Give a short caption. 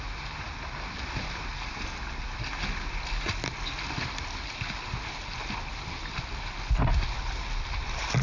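Water splashing from a backstroke swimmer's arm strokes and kicks, over a steady rushing noise, with a few sharper sudden splashes or knocks.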